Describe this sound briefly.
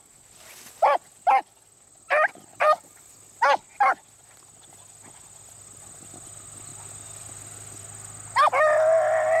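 Beagles baying while running a rabbit's scent trail: quick short chop barks mixed with several longer, drawn-out bawls.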